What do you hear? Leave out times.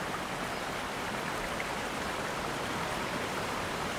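Rushing river water over rocks.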